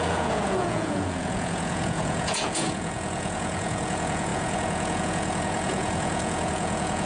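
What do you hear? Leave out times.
A Thomas T243HDS skid steer's 83 hp Deutz turbo diesel running steadily at high throttle.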